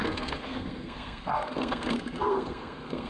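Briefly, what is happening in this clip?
Mountain bike descending a dry dirt and rock trail: tyres crunching over gravel and rock, with the bike rattling and clacking over bumps throughout. Wind rumbles on the microphone.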